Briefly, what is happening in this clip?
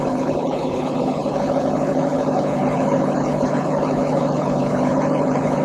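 Diesel engine of a JCB 3DX backhoe loader idling steadily, holding one even pitch with no revving.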